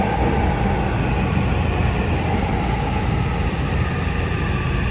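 Toei 6500 series electric train running through a tunnel, heard from inside the car: a steady low rumble of wheels and running gear with a faint whine above it.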